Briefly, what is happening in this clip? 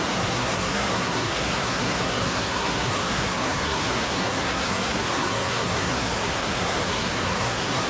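Steady, unchanging rushing noise with no breaks or separate events, strongest in the upper range.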